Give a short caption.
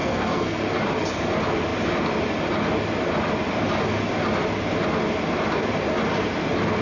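Mobile gold and diamond washing plant running under test, its duplex jig and washing trommel making a steady, rhythmic mechanical clatter over a low, pulsing hum.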